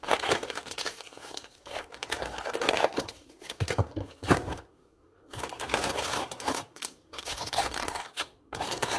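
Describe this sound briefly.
Paper tea sachets and their packaging rustling and crinkling as they are handled and slotted into a wooden tea box. The rustling comes in irregular bursts with short pauses.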